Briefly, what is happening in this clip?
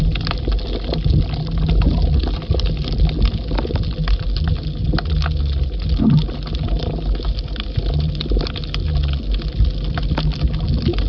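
Underwater ambience picked up by a submerged camera over a coral reef: a low, uneven rumble of water moving against the housing, with a few louder bumps and many scattered sharp clicks and crackles throughout.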